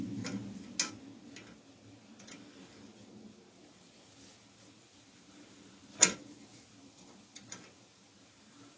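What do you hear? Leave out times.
A thread tap being turned with a ring spanner through the paint-clogged derailleur hanger thread of a freshly painted steel bike frame, cleaning the paint out: scattered sharp metallic clicks of the spanner and tap.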